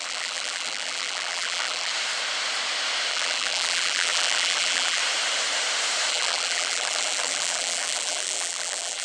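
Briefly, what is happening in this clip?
Dump truck tipping a load of gravel.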